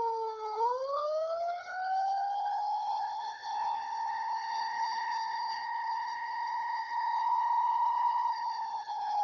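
Federal Model 28 electromechanical siren sounding the attack signal. Its tone drops to its lowest about half a second in, winds back up over about three seconds to its top pitch, holds there steadily for about five seconds, then winds down again near the end.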